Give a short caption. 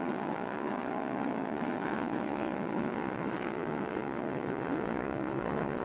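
Field of NASCAR race trucks running at speed, a dense blend of many V8 engines with pitches sliding up and down as they brake and accelerate.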